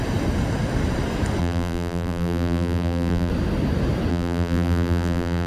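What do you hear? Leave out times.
Rough, storm-driven sea surf breaking on a rocky shore: a steady heavy wash of waves with a deep rumble, probably wind buffeting the microphone.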